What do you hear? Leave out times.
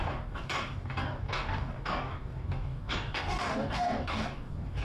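Kitchen dishes and utensils clattering and clinking.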